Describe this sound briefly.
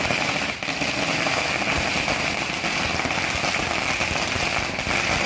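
A 2,000-cracker firecracker string (a '2K wala' ladi) going off as one unbroken, rapid crackle of bangs.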